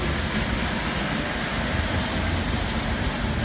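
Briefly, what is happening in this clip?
Steady outdoor background noise: an even hiss with a low rumble and no distinct events.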